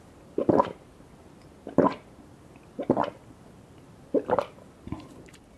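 A person swallowing gulps of a drink from a metal cup: four gulps a little over a second apart, then a softer one near the end.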